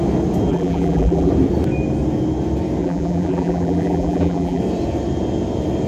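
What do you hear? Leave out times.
Steady running noise of a metro train heard from inside the carriage: a constant low rumble with a low steady hum.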